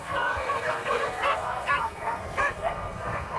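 Hunting dogs on a wild boar hunt yelping in short, high, rising-and-falling cries, about three a second, without a break.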